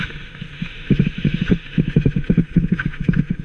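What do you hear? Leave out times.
Rockrider 520S mountain bike rattling and jolting down a rough dirt track, with many short knocks from bumps over a steady rush of tyres and wind on the microphone.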